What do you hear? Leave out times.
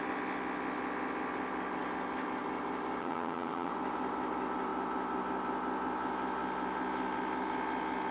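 CNC milling machine's cutter machining the edge of a thin steel ring: a steady mechanical hum with a whine on top.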